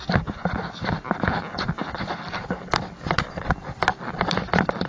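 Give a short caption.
Footsteps and rustling of a hiker walking a trail, with irregular knocks and scrapes close to the microphone.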